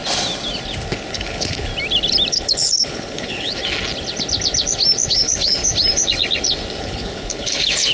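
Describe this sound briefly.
Small songbirds singing.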